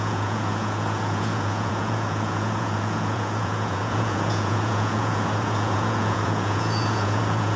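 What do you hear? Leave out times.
Stick welding arc crackling and sizzling as an electrode is burned along the steel tube frame of a hand trolley, over a steady hum.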